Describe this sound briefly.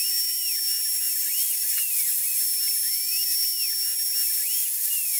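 A wooden mallet strikes a few times, knocking a wood inlay into its glued pocket.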